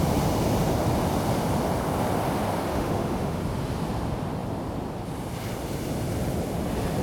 河溝尾, 太麻里鄉 Taitung County - the waves
At the beach, Sound of the waves
Zoom H2n MS+XY